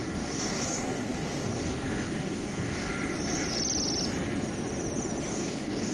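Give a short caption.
Outdoor winter ambience: a steady low background rumble with faint, short bird calls now and then.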